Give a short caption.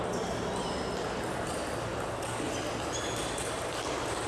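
Table tennis balls ticking against tables and bats, a scatter of short sharp clicks over the steady murmur of a large sports hall.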